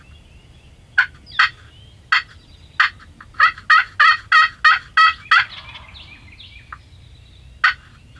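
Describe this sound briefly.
Wild turkeys calling.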